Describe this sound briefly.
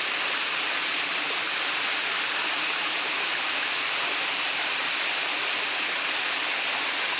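Shallow rocky stream flowing over stones.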